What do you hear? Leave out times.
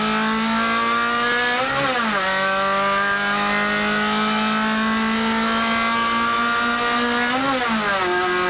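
Race car engine heard from inside the cockpit under hard acceleration.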